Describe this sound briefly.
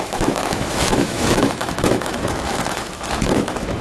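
Aerial fireworks display: a continuous barrage of shell bursts and bangs mixed with crackling stars.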